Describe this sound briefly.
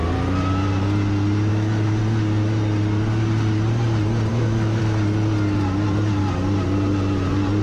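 Side-by-side UTV engine running under load on an uphill dirt and rock trail.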